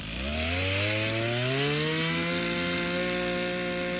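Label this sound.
brush cutter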